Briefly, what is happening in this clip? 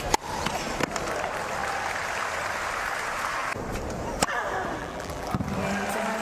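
Tennis point on a hard court: a string of sharp racket-on-ball hits and ball bounces over steady crowd noise.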